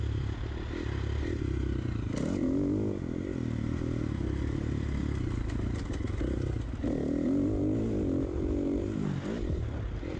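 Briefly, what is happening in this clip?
Small dirt bike engine running and being revved, its pitch rising and falling several times over a heavy low rumble.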